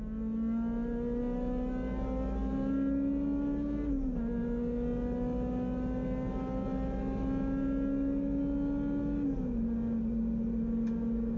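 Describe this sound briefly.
Honda Civic Type R EP3's tuned K20A2 four-cylinder engine with a full 63 mm exhaust, heard from inside the cabin at full throttle on track.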